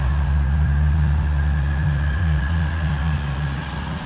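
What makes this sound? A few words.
diesel train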